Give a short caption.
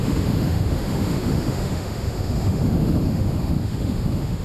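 Wind buffeting the microphone over the steady wash of breaking surf, a loud, continuous low rumble.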